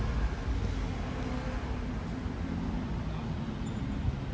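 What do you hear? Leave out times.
City street traffic: cars driving past on a multi-lane road beside the pavement, a steady low rumble.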